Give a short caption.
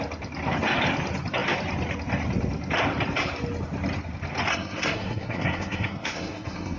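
Komatsu crawler excavators' diesel engines running steadily, with scattered clanks and knocks of a steel bucket against rock and rubble.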